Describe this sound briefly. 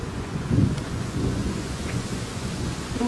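Wind buffeting a handheld camera's microphone outdoors: an uneven low rumbling noise.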